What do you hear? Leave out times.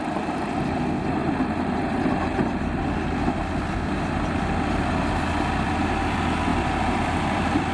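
Motor grader's diesel engine running steadily under load.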